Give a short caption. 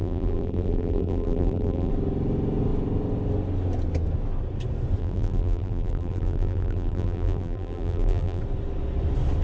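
Engine and road noise inside the cab of a moving Fiat Ducato van, heard as a steady rumble.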